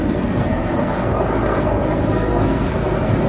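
Mil Mi-24/35 Hind attack helicopter in display flight: its main rotor and twin turboshaft engines make a steady drone.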